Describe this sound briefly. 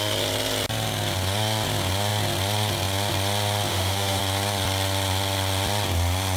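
Two-stroke petrol chainsaw cutting into a large log at full throttle, its engine note sagging and recovering again and again as the chain bites into the wood.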